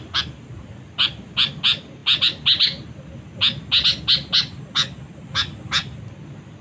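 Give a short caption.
Sooty-headed bulbul calls: short sharp notes, singly and in quick clusters.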